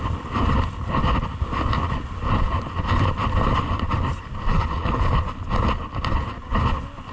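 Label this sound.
microphone wind noise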